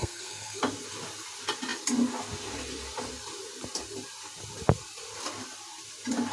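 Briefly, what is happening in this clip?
Soya chaap sizzling in hot frying oil in a nonstick kadai, with a metal mesh skimmer clinking and scraping against the pan and a steel plate as the fried pieces are lifted out.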